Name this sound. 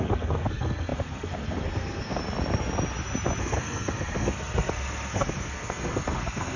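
motorboat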